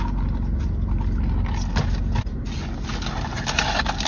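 Steady low hum of a car interior, with light crackling and a couple of clicks as a fast-food burger is taken out and unwrapped from its paper.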